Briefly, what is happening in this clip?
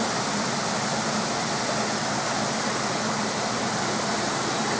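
Steady rush of running water and aeration.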